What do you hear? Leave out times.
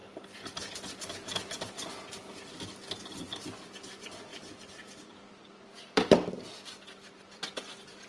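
Small clicks, scratches and ticks of hands handling the plastic housing and circuit board of an opened Milwaukee M18 battery pack.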